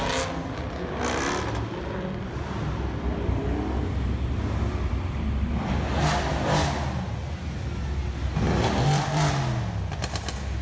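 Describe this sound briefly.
Jeep Grand Cherokee V8 blipped and revved several times inside a parking garage, the engine note climbing and dropping again with each rev over a deep, steady idle rumble.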